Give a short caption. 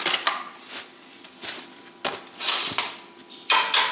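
Stick (MMA) arc welding on steel.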